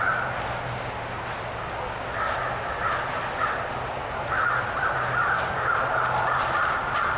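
Distant animal calling in quick runs of short repeated notes, a brief run at the start, another about two and a half seconds in, then an unbroken run through the second half. Light crackles of dry leaves underfoot come as white-tailed deer step through the leaf litter.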